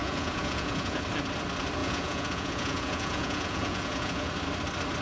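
Rotary-vane vacuum pump running steadily with a constant hum while it evacuates the chamber, drawing out the chlorine-laden gas.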